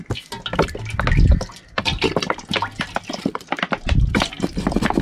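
Cooking oil pouring from an upturned plastic bottle into a large metal pot, with many short, irregular splashes and drips.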